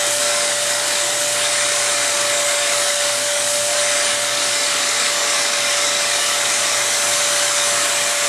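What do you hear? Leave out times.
Dyson canister vacuum cleaner running steadily, with a single steady whine over the rushing hiss of air as the hose nozzle is drawn over a dog's coat.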